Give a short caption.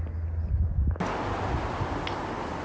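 Outdoor background noise: a low rumble of wind on the microphone with a few sharp handling clicks.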